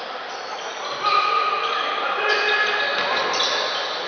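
Basketball game on an indoor court: the ball bouncing on the wooden floor amid players' voices echoing in the large hall, louder from about a second in.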